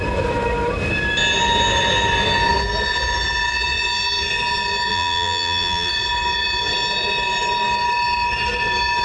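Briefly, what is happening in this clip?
Wheels of loaded coal gondola cars squealing as the train rolls across a steel deck girder bridge: several steady high tones at once over a low rumble.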